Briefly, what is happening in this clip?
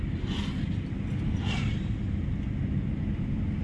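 Car driving along a road, heard from inside: a steady low rumble of engine and road noise, with a few short louder rushes.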